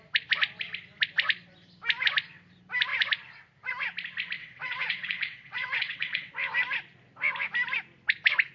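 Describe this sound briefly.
Quail calling over and over.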